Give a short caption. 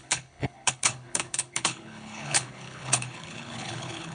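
Two Beyblade Burst spinning tops clashing in a plastic stadium.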